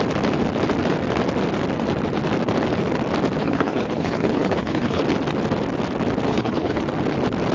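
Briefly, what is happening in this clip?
Steady wind rushing over the microphone on a ship's open deck, an even rumbling hiss with no distinct tones.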